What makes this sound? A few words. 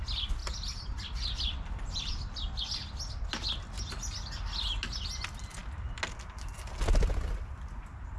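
songbird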